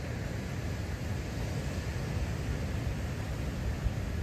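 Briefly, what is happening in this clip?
Heavy ocean surf breaking on a rocky lava shore.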